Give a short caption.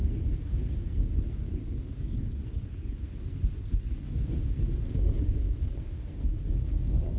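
Thunderstorm.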